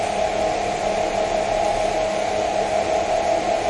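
Electric skateboard hub motor spinning unloaded at top speed, about 2,130 rpm, starting suddenly and then running as a steady even hum.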